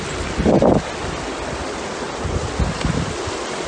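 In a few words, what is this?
wind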